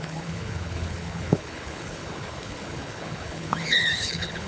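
Steady rain falling on wet pavement, an even hiss throughout. A single sharp click about a second in, and a child's high-pitched squeal near the end.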